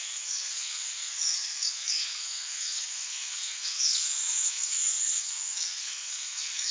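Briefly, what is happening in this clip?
Insects trilling steadily.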